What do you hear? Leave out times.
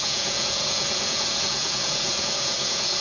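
A metal lathe running with a steel bearing housing spinning in the chuck. First a cutting tool works the bore.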